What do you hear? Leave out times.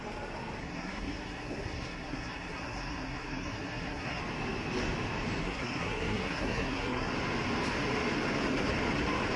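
N700-series Shinkansen train pulling out of the platform and accelerating past, its running noise growing steadily louder, with a faint high whine that rises in pitch as it picks up speed.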